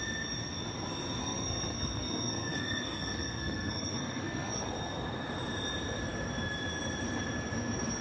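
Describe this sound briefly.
Freight train tank cars rolling over a steel girder bridge.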